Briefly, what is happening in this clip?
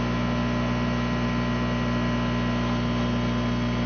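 Steady electrical hum with a faint hiss from a running saltwater aquarium's pumps and equipment, level and unchanging throughout.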